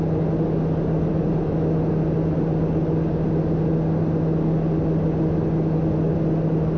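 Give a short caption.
Daher TBM 960's Pratt & Whitney PT6A turboprop and propeller droning steadily in cruise flight, heard inside the cabin, with a strong, constant low hum.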